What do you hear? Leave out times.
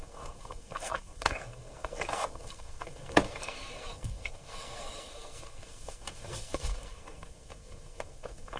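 Sipping boba milk tea through a straw and chewing the tapioca pearls: soft sucks with many small wet mouth clicks and smacks scattered throughout.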